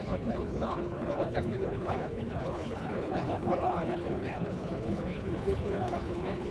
A brief recording of a bustling, colourful, friendly flea market in the Captial of Fuertaventura, Rosaario, Spain.